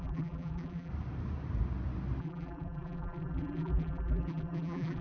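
Steady low rumble of outdoor background noise that runs on without a break, with a faint click at the start.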